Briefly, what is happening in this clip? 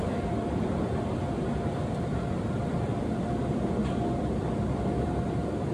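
Seoul Subway Line 2 train running at speed, heard from inside the car.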